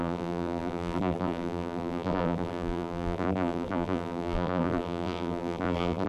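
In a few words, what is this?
exercise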